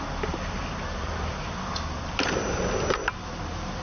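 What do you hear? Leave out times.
Steady low outdoor rumble.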